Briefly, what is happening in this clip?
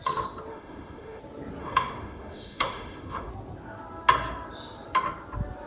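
Sharp clicks and knocks, about six of them, as a screwdriver works at the black plastic frame of a Beko washing machine door around its glass porthole; some clicks ring briefly.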